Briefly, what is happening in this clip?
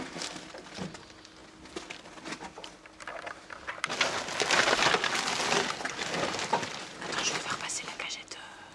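Plastic bags and packaged vegetables rustling and crinkling as produce is handled and sorted, in irregular bursts of handling, with indistinct murmured voices.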